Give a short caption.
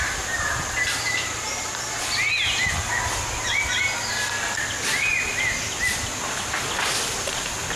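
Birds chirping and calling over and over, over a steady high hiss. Scattered light taps of a knife slicing green chillies on a wooden cutting board.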